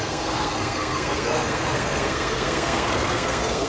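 Vintage Ford engine idling steadily, just started.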